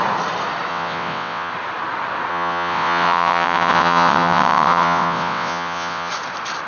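A vehicle passing by on a road: its tyre and road noise swells to a peak about three and a half to four and a half seconds in, then fades away.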